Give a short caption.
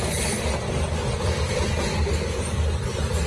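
Freight train of covered hopper cars rolling past close by: a steady, loud rumble of steel wheels on rail, with scattered clicks and clacks as the wheels pass over the track.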